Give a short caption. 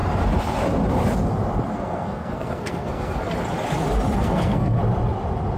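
Vehicle running, with wind noise on the microphone.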